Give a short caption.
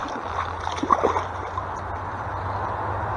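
Hooked brown trout thrashing at the surface of a stream: a run of short, sharp splashes.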